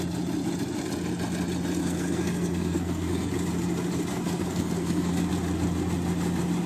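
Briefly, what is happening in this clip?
Kubota DC-70 combine harvester's diesel engine and machinery running with a steady hum as it harvests rice.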